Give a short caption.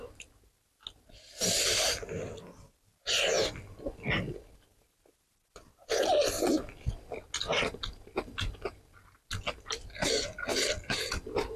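Close-miked chewing and crunching of food.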